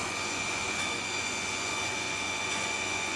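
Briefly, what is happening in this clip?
CNC woodworking router running steadily: a high spindle whine over a machine hum and rush of air.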